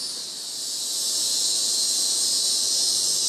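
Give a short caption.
Cicadas buzzing.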